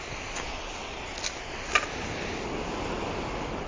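Steady hiss of sea surf and wind on a pebble beach, with a few sharp clicks of pebbles knocking underfoot as someone steps across the stones.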